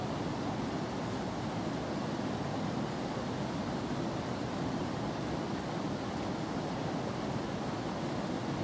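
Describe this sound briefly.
Swollen, fast-flowing floodwater rushing steadily, a continuous even noise.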